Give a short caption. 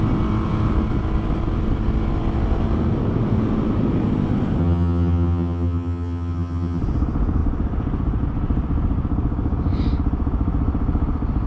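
Husqvarna 701 Supermoto's single-cylinder four-stroke engine running under way, its pitch rising and falling again and again as the bike accelerates, shifts and backs off.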